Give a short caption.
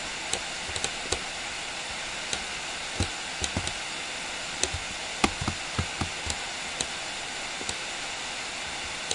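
Irregular clicks and taps of a computer mouse and keyboard being worked, scattered throughout, over a faint steady hiss.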